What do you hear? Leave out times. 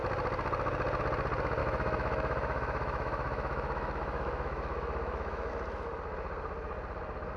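T-25 Vladimirets tractor's two-cylinder air-cooled diesel engine running steadily under load while ploughing.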